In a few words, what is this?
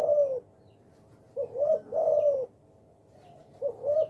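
dove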